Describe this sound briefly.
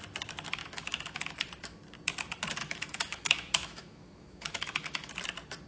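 Logitech G Pro mechanical keyboard with tactile Romer-G switches being typed on: fast runs of key clicks broken by several short pauses.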